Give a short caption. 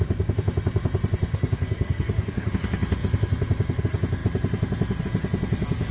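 Helicopter in flight heard from inside the cabin: a loud, steady, rapid rotor beat with a steady whine over it.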